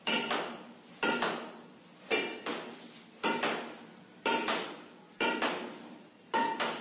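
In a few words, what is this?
badminton racket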